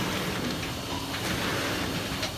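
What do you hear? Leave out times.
1971 Bobst SP 1260 E autoplaten die-cutting press running.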